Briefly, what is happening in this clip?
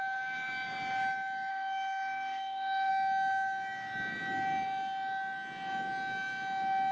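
Federal Signal 2001-SRN electromechanical rotating tornado siren sounding a steady single tone for its monthly test, swelling and fading as the rotating horn sweeps around.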